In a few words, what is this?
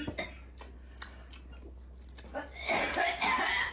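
cough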